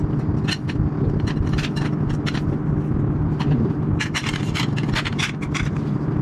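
Tent poles clinking and scraping as they are handled and laid out: runs of sharp clicks, with a steady low hum underneath.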